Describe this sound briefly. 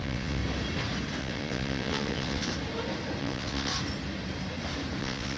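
Freight train cars rolling past: a steady rumble of steel wheels on rail, with scattered sharp clicks as wheels cross rail joints.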